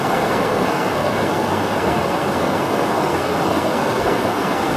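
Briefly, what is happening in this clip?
Shallow river rushing steadily over its rocky bed, an even, unbroken wash of water.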